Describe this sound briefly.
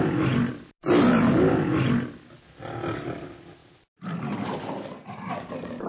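A string of loud, drawn-out animal roars. Each starts and cuts off abruptly, as if separate takes were spliced together.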